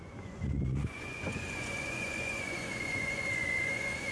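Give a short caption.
Stovetop whistling kettle at the boil, giving one steady high whistle that wavers slightly in pitch.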